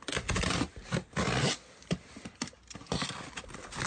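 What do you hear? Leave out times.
Snap-off utility knife slicing through packing tape on a cardboard box, in irregular scraping, ripping strokes of blade on tape and cardboard.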